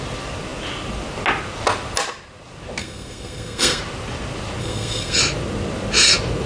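Sharp wooden clicks and knocks of a chess piece being picked up and set down on the board and the chess clock being pressed, three quick ones close together and another about a second and a half later, followed by two softer rustles near the end.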